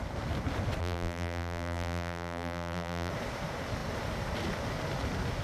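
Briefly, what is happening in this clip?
Heavy storm surf breaking on a beach with strong wind buffeting the microphone: a continuous loud rush of waves and wind with no distinct separate crashes.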